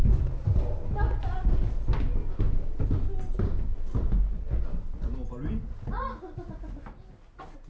Court-St.-Étienne, Belgique - St-Etienne school
Climbing the stairs into the St-Etienne school.